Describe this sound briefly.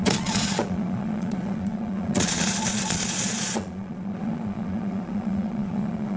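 Arc welder tack-welding steel nuts onto a steel frame: four short bursts of crackling arc.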